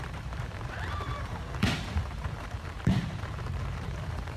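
A volleyball struck hard by hand twice, a little over a second apart: two sharp slaps, the second the louder.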